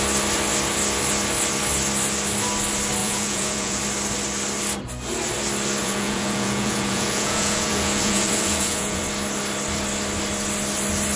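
Bosch Aquatak 125 electric pressure washer running, its pump motor humming steadily under the hiss of a narrow straight-line high-pressure jet striking a textured mat. The sound breaks off for a moment about five seconds in, then carries on as before.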